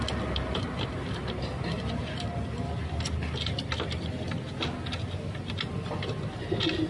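Scattered light metallic clicks and taps of a timing chain and camshaft sprocket being handled and fitted at the open cylinder head of a Yamaha NMAX scooter engine, with a small cluster of louder clicks near the end.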